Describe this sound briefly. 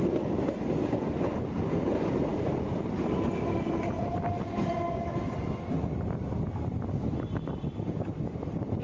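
Indian suburban electric (EMU) local train running at speed, heard from its open doorway.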